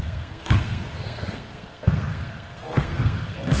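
A basketball dribbled on an indoor court floor: a few separate bounces, heard from the 1v1 game video being played.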